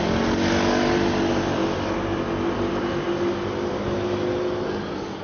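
A car driving past close by on the road, its engine note dipping slightly as it passes and then holding steady, over tyre and traffic noise.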